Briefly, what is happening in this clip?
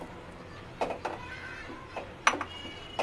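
Wooden spoon stirring boiling soup in a pan, knocking against the pan now and then, over a steady low bubbling.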